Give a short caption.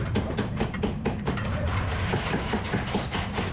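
Workshop noise: a rapid, uneven run of clicks and knocks over a steady low rumble.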